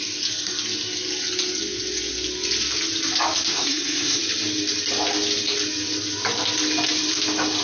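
Calamari, onion and chopped herbs sizzling in a frying pan over a gas burner. A steady hiss runs throughout, with short scrapes and taps as a wooden spatula stirs the pan.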